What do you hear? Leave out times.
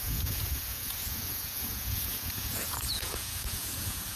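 Footsteps on a paved rural path, with an irregular low rumble and a few sharp clicks scattered through.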